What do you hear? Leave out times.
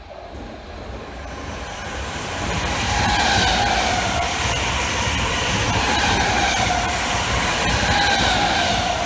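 Three coupled Class 325 Royal Mail electric multiple units passing at speed.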